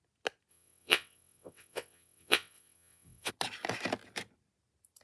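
Silicone simple-dimple fidget toy bubbles being pressed, about five sharp pops in the first two and a half seconds, followed by a burst of rustling and clatter as plastic toys in the bin are handled.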